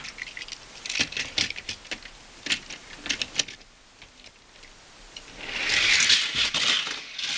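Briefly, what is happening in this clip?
Hot Wheels die-cast toy trains with metal bases rolling and rattling along plastic Hot Wheels track in repeated runs.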